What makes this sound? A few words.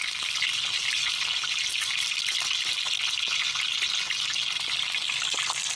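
frying fish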